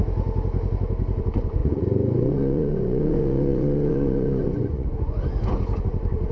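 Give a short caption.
Polaris RZR side-by-side's parallel-twin engine running hard, its pitch climbing and falling back several times as the throttle is worked.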